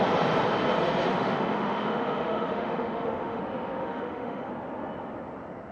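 Airbus A340-300's four jet engines running at low taxi power: a steady roar with a faint high whine on top, fading steadily.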